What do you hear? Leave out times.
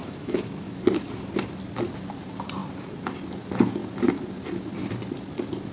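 Close-miked chewing of dry Ural black edible clay.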